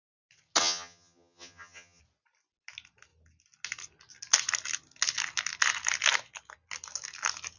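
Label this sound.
plastic packet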